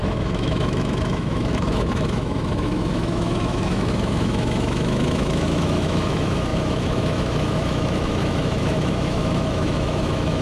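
Coleman CT200U-EX minibike's 196cc single-cylinder engine running at full throttle on a top-speed run, its pitch holding steady; the engine is brand new and not yet broken in. Wind noise rushes over the microphone.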